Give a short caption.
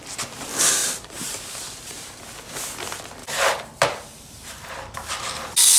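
Play sand pouring from a bag into a plastic bucket, a soft hiss.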